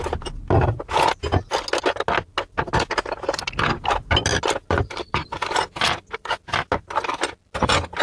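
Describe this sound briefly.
Hand tools (screwdrivers, files, pliers, chisels, a hammer) being lifted from a wooden box and set down one after another on a wooden bench top: a constant run of irregular clicks, clinks and knocks of metal and wooden handles.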